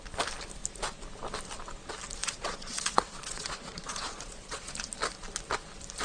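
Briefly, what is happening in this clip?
Close-miked eating of jjajang rice mixed with chopped fresh green chili: chewing with many short, irregular crisp clicks, along with a wooden spoon scraping and scooping in the bowl.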